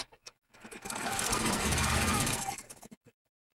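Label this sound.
sewing machine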